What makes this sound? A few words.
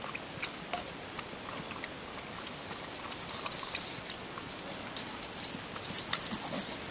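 insect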